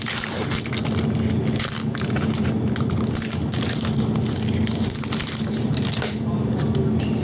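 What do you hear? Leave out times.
A foil hockey-card pack wrapper being torn open and crinkled by hand.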